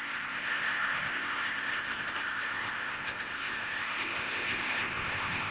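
Hornby 0-4-0 tank locomotive's small can motor whirring steadily as the model train runs round the track with three coaches, its wheels rolling on the rails, at the battery controller's lowest setting.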